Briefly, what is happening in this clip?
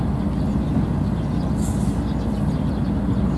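Steady low outdoor rumble with faint high ticks now and then.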